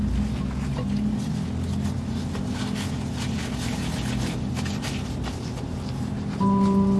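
Soft squishing and crinkling of disposable plastic gloves working raw ground-beef meatball mix and setting meatballs on a glass plate: many small, faint handling clicks over a low steady hum. An electric piano chord comes in near the end.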